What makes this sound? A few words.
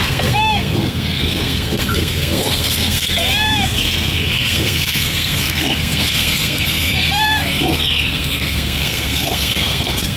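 monkey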